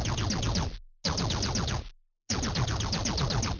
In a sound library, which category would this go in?
Sound effects > Other